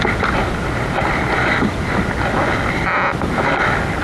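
Wind on the microphone and water moving against a plastic kayak's hull, with scattered light clicks and knocks of fishing line and gear being handled, and one short, loud burst of noise about three seconds in.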